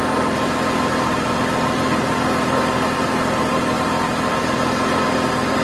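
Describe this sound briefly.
Exhaust of a 1992 Acura Legend's 3.2-litre V6 idling at the dual tailpipes.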